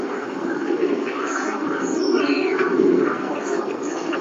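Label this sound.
birds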